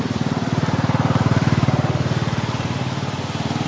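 A motor vehicle's engine running at low pitch, growing louder to a peak about halfway and then fading as it passes by.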